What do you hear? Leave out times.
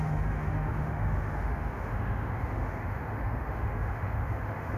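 Steady outdoor background rumble.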